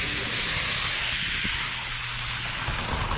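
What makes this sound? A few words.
toy cars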